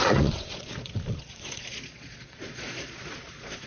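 Plastic shopping bags rustling and crinkling as camping gear is handled and loaded into a pickup's canopy, with a short louder bump near the start.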